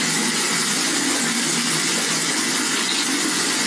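Steady, faint hiss of background room noise, with one small click about three seconds in.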